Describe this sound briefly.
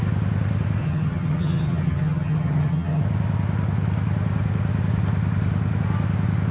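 City traffic on rain-wet roads.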